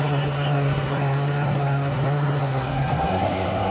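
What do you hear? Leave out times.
Tractor diesel engines running steadily under ploughing load. First a Claas Axion 930.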